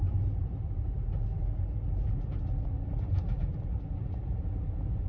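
Cargo van's engine running steadily, heard from inside the cab as a constant low hum. A few soft puffs and clicks in the middle come from a tobacco pipe being drawn on.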